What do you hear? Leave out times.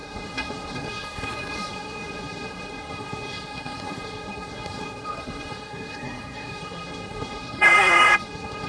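Steady wind noise rushing over the microphone of a camera on a moving two-wheeler.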